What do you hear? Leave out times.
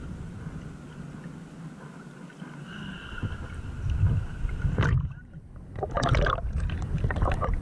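Sea water lapping and sloshing against a camera held at the waterline in shallow sea.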